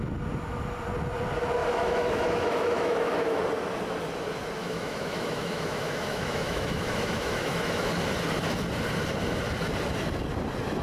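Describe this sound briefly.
Freight train of double-deck car-carrier wagons passing close by, its wheels rolling steadily over the rails.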